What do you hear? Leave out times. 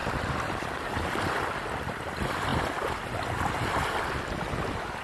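Wind buffeting the microphone over small waves lapping at the shore.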